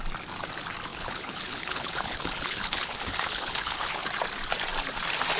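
Water splashing and pouring out of a wire-mesh pinfish trap as it is hauled up out of the sea, the pouring strongest near the end.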